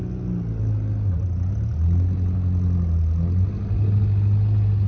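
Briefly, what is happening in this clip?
1965 Morris Minor pickup's 1098cc BMC A-series four-cylinder petrol engine running as the truck is driven slowly around. Its note rises and falls several times as it speeds up, eases off and slows.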